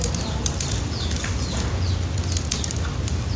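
Young zebra dove (perkutut) chick feeding from a hand-held feeding cloth: several short, high, squeaky peeps that fall in pitch, with light clicks of its pecking.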